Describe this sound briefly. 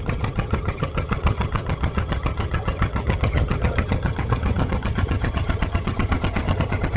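Vintage tractor engine running with a fast, even chug.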